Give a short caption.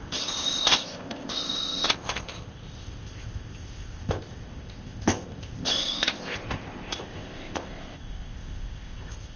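Small metal drill parts and hand tools clicking and knocking against a metal workbench and each other as an old Hitachi electric drill is taken apart by hand. There are many separate sharp clicks.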